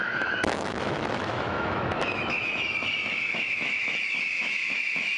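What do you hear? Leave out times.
Daytime fireworks going off in rapid succession.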